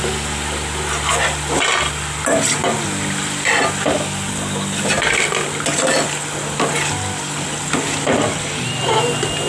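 Banana slices frying in hot oil with a steady sizzle. A perforated metal ladle clinks and scrapes against the pan at irregular moments as the finished, crisp chips are lifted out.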